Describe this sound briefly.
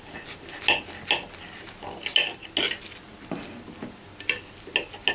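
Knife and fork cutting through soft pancakes on a plate, the metal clicking and scraping against the plate in irregular sharp knocks.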